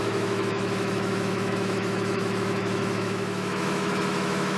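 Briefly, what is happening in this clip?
Marine diesel engines running in a ship's engine room.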